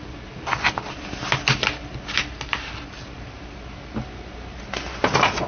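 Pages of a comic book being turned by hand: two bursts of paper rustling and flicking, about half a second in and again near the end.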